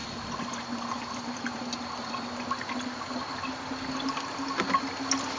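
Antifreeze coolant poured from a jug into a plastic coolant expansion tank while the cooling system is refilled: a faint steady trickle whose pitch edges slightly upward as the tank fills, with a few light ticks.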